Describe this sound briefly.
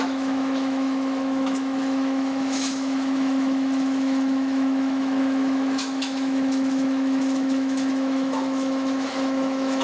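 Noodle-making machine with rollers and cutter running, giving a steady hum at one pitch, with a few sharp clicks and knocks scattered through.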